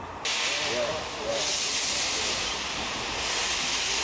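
LMS Princess Royal class 4-6-2 steam locomotive 6201 Princess Elizabeth with its cylinder drain cocks open, blowing steam in a loud hiss. The hiss cuts in abruptly about half a second in, after a low steady rumble, and then swells and eases in waves.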